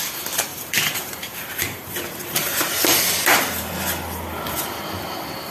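Tarot cards being slid apart by hand across a tabletop: faint soft scrapes with a handful of light taps and clicks.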